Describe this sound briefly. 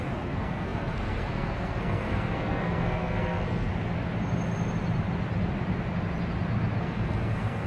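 Steady low rumble of a motor vehicle's engine running.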